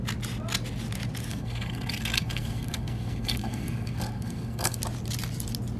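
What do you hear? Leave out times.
Scissors snipping along the edge of a book-jacket cover, and the cover crinkling as it is handled: a handful of short, sharp sounds spread out over a steady low hum.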